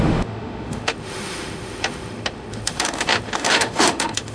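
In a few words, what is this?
clicks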